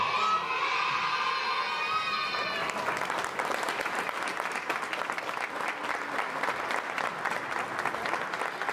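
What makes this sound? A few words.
applause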